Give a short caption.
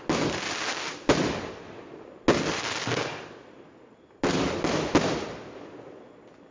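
Consumer firework barrage cake (a 37-shot 'Block Buster') firing its final shots.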